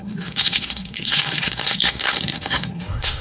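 Plastic wrapper of a hockey trading-card pack crinkling and tearing as the pack is pulled from the box and ripped open, a dense run of crackles through the middle that dies down near the end.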